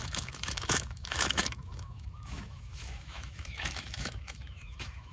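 Hands pulling mushroom clusters off plastic grow bags: irregular crinkling of the plastic bags and soft tearing as the clusters come away.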